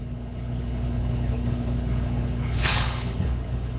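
Steady low mechanical hum with a brief hiss about two and a half seconds in.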